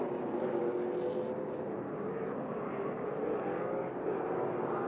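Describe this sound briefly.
NASCAR Craftsman Truck Series race trucks' V8 engines running on a road course, their notes rising and falling repeatedly as the trucks accelerate, shift and brake through the corners.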